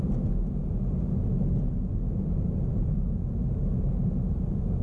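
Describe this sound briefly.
A car driving at a steady pace on an asphalt road: a steady low rumble of engine and tyre noise that does not change.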